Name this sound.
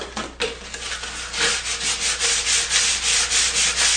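sandpaper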